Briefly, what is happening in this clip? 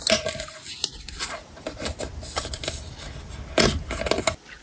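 Thin clear plastic candy tray crinkling and clicking in short, irregular crackles as fingers pry gummy pieces out of it and peel a long gummy strip free, with a few sharper snaps of the plastic.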